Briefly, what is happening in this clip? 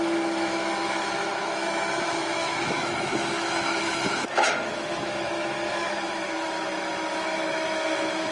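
Komatsu PC160 hydraulic excavator's diesel engine running steadily while digging, with tones that swell and fade as it works.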